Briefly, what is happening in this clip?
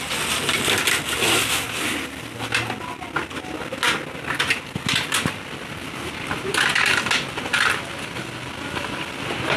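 Rustling and crinkling of paper and plastic packets being handled, with scattered sharp clicks and light knocks of small items being picked up and set down.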